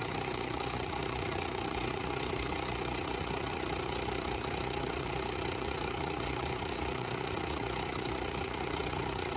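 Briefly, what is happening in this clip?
International DT466 inline-six turbo-diesel idling just after start-up, heard close at the turbocharger.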